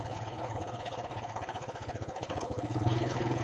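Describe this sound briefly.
Suzuki LT160 Quad Runner ATV's single-cylinder four-stroke engine running, on its first ride after three years with a freshly adjusted carburettor.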